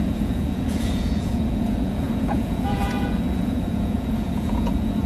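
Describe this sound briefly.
Hard plastic center-console cup-holder trim being handled and fitted, giving scattered sharp clicks and knocks over a steady low background rumble.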